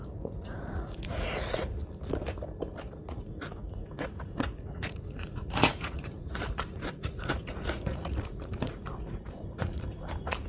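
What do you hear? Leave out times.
Close-miked eating sounds.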